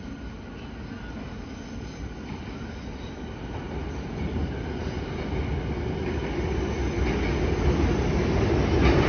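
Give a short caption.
R160 New York City Subway train pulling into an elevated station.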